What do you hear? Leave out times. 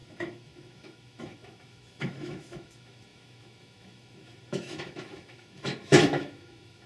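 Scattered light clicks and knocks of steel transmission parts as a Chrysler 46RE overdrive direct clutch housing is slid onto the ring gear and output shaft assembly and handled.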